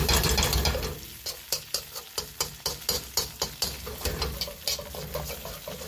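Tofu and sauce sizzling in a cast iron wok while a metal slotted spatula stirs and scrapes it. The spatula strikes the pan in quick strokes, about three or four a second, and slows near the end.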